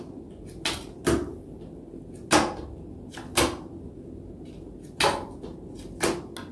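Playing cards flipped and slapped down one at a time onto a tabletop, about eight short soft smacks at irregular intervals of roughly a second.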